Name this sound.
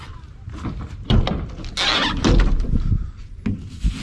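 truck cap hatch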